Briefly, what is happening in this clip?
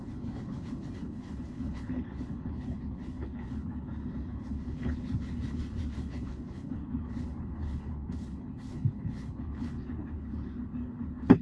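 A hand blade scraping barnacles off a sea turtle's shell in many short strokes.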